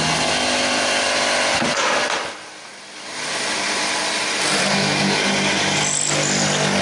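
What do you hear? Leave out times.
Woodworking drilling machine running with a steady hum.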